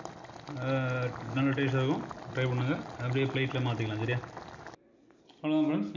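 A man's voice over the soft bubbling of noodle soup boiling in a steel pot; the sound cuts off suddenly about four and a half seconds in.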